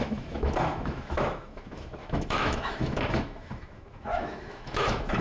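Plastic freezer basket being fitted into a bottom-freezer drawer: a series of sharp knocks and clicks of plastic against the drawer frame and slide rails, with some scraping between them.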